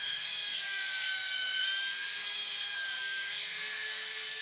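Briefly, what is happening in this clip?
Electric hammer drill, mounted in a welded steel drill stand, running under load as its bit bores into a concrete floor.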